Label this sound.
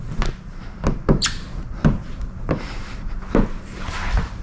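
squeegee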